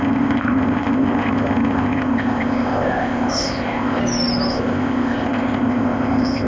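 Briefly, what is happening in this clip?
A few short, high squeaks from a baby big brown bat being syringe-fed.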